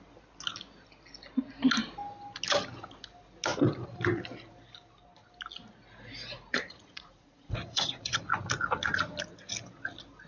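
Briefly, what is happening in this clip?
Close-miked eating: wet chewing and mouth smacks, with many irregular sharp clicks and smacks scattered throughout.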